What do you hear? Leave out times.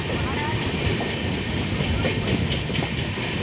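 Running noise of the Kerala Express passenger train, its coach wheels moving steadily over the rails, heard loud from an open coach doorway.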